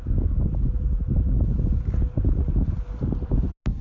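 Wind buffeting the phone's microphone: a loud, gusting low rumble that drops out abruptly for a moment just before the end.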